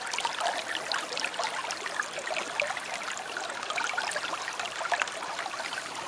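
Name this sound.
flowing water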